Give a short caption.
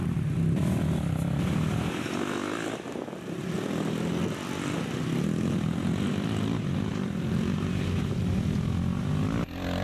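Dirt bike engines revving and accelerating along a loose dirt track, the pitch rising and falling with the throttle.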